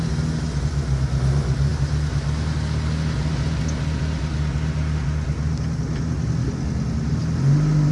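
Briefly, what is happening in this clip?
A 4x4 SUV's engine running at low speed, heard from inside its cabin while crawling along.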